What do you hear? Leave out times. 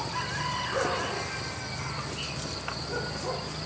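Rural outdoor ambience: a steady high-pitched buzz of insects, with a few faint bird chirps.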